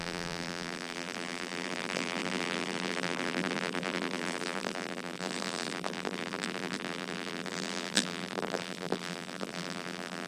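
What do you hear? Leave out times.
Small waves washing on a sandy beach, with wind on the microphone.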